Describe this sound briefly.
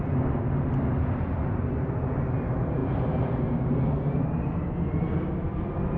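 Large airplane flying over, a loud, steady low rumble with a faint whine that drifts in pitch.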